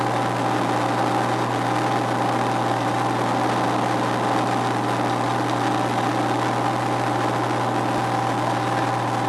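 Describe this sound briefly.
Single-engine propeller aircraft's engine and propeller running at a steady cruise setting, heard from inside the cockpit as an even, unchanging drone.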